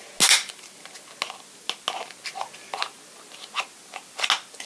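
Small plastic Shopkins Click-It baskets being handled and clicked together: a sharp loud snap about half a second in, then scattered light plastic clicks and taps, and another sharper click near the end.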